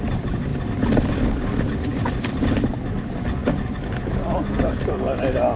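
Wind buffeting the microphone and a low rumble from an electric unicycle riding over a rough dirt path, with scattered clicks and knocks from the bumpy ground.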